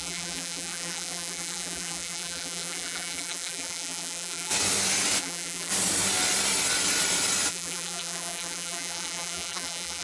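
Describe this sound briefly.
Angle grinders grinding steel castings.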